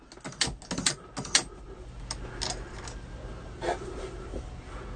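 Quick metallic clicks and clinks of a Hornady Lock-N-Load AP reloading press being worked and a brass .40 S&W case being handled, busiest in the first second and a half, then a few scattered clinks.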